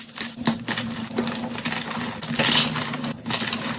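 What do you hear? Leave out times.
Hands rubbing powdery chalk.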